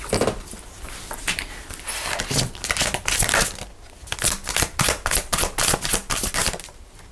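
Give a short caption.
A tarot deck being shuffled by hand.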